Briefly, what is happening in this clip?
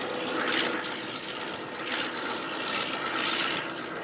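T class diesel locomotive's engine droning steadily as it shunts a rake of box wagons.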